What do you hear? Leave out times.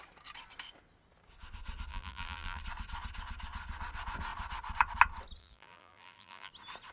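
Stiff brush scrubbing dirt and old silicone sealant off a BMW M10 engine's valve cover, with sharp knocks now and then as it hits the metal.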